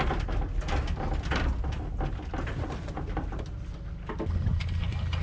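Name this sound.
boat trailer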